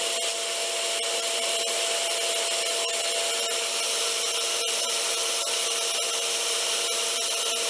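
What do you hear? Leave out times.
Wood lathe running with a steady motor whine while a hand-held turning chisel cuts the spinning olivewood blank, a constant scraping hiss of the tool shaving the wood.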